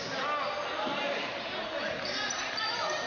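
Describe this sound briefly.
Basketball game in a gym: a ball bouncing on the court amid voices of players and spectators calling out, echoing in the hall.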